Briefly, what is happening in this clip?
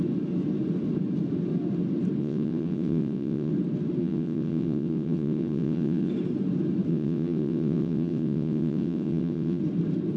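Steady cabin noise inside a Boeing 737-700 climbing after take-off: the CFM56-7B turbofans at climb power and the airflow over the fuselage make an even, low rush.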